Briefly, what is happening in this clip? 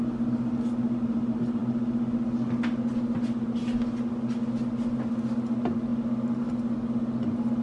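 A steady low electrical hum with a few faint taps and scrapes of a silicone spatula on a nonstick skillet while butter is spread around the pan.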